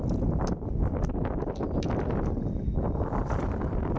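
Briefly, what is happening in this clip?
Wind buffeting the microphone with a steady low rumble, over water sloshing and swirling as hands dig through the sandy bottom of shallow water for clams.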